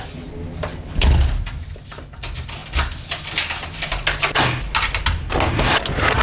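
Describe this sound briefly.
Flat front door being handled and shut.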